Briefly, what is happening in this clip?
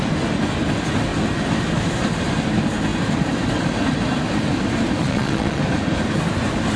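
Freight train's boxcars passing at speed close by: steady, loud noise of steel wheels rolling on the rails.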